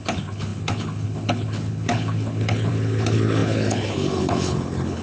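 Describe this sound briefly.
Cow grazing on dry rice stubble.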